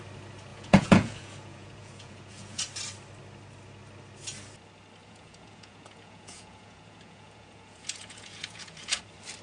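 Kitchenware handling: two sharp knocks about a second apart at the start as the Thermomix's metal mixing bowl is handled, then a few faint clicks and taps.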